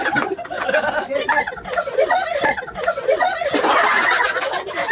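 A group of people laughing together, with excited voices over it.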